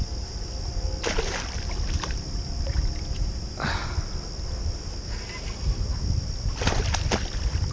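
Wind rumbling on the microphone over a steady high insect drone, with a few short splashes and rustles about one, three and a half and six and a half seconds in as a hooked northern pike thrashes at the grassy shoreline.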